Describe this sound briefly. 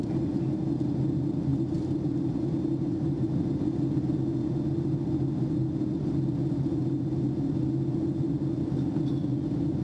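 Steady low drone of a Boeing 757-200 in flight, heard from a window seat inside the passenger cabin: engine and airflow noise that holds the same level and pitch throughout.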